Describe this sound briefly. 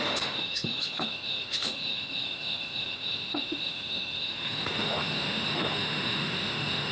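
Night chorus of calling insects: an evenly pulsing high chirp that runs steadily.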